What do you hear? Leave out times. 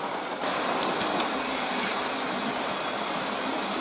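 Model electric express trains, among them an ET 403 set, running on layout track: a steady rolling and running noise.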